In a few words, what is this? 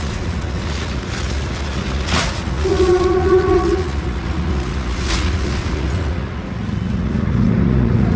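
horn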